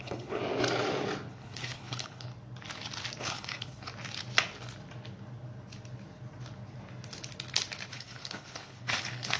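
Small plastic zip-lock bag crinkling and rustling as it is handled and opened, with scattered sharp clicks, the loudest a little under four and a half seconds in.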